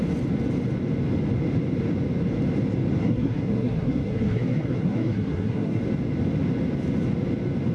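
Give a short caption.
Steady cabin noise inside a Boeing 737-800 airliner: a constant drone of the engines and rushing air, with a faint steady high tone above it.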